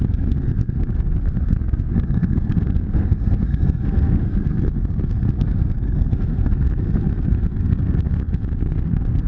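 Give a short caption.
A motorcycle engine running steadily at cruising speed, under a heavy, even rumble of wind on the microphone.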